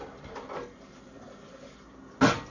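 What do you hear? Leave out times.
Kitchen clatter: scattered clinks and knocks of dishes, pots and utensils being handled.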